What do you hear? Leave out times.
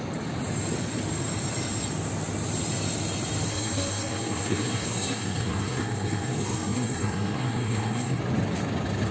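Passenger train coaches rolling slowly over a concrete railway viaduct: a steady rumble of wheels on rail, with a faint high wheel squeal at times.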